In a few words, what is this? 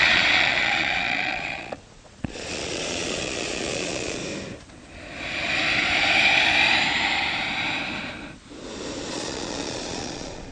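breathing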